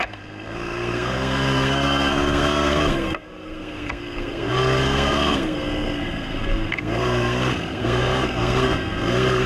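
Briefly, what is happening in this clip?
Honda CRF230F dirt bike's single-cylinder four-stroke engine, heard from on the bike, running hard and revving up through the gears in repeated rising pulls, with brief drops where the throttle is closed. Now and then a sharp knock and some rattling come from the bike over the rough track.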